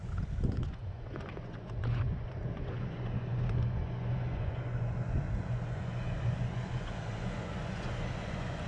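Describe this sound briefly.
LS compact tractor's diesel engine running steadily under work as the loader bucket moves snow.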